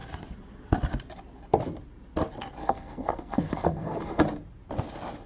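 Cardboard LEGO boxes and bagged plastic parts handled on a table: scattered light knocks and rustles, with one louder knock late on.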